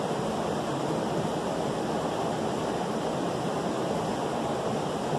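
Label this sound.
waterfall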